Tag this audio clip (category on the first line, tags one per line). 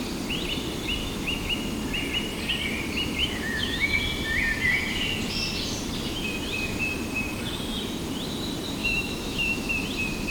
Soundscapes > Nature
alice-holt-forest
data-to-sound
artistic-intervention
Dendrophone
soundscape
nature
raspberry-pi
field-recording
phenological-recording
sound-installation
modified-soundscape
weather-data
natural-soundscape